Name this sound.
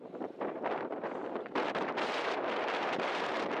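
wind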